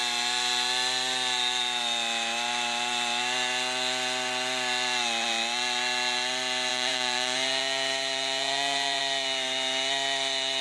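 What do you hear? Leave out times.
Husqvarna 460 Rancher two-stroke chainsaw with a 24-inch bar running at full throttle while cutting through solid oak.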